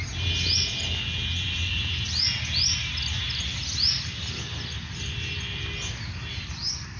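Outdoor ambience with birds calling: short rising chirps repeated every second or so, a steady high trill in two stretches, over a constant low rumble.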